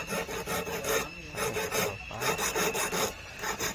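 A small hand file rasping on the thin metal of a handmade eel-fishing hook (ruruhit), shaping it. The strokes come quick, back and forth, in runs broken by short pauses.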